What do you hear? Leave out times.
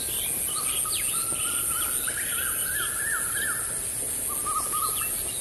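Birds calling, with short chirping notes repeated one after another, over a steady high-pitched insect drone.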